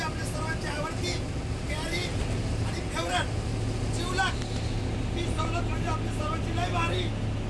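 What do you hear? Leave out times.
A man speaks loudly and continuously to passengers inside a moving bus, over the steady low drone of the bus engine.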